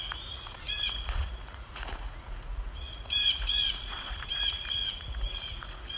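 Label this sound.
bird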